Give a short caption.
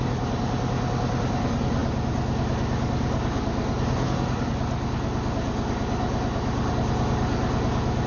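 Twin-turbo 408 LS V8 idling steadily on its first-start base tune, its idle easing down from about 1,350 to 1,100 rpm.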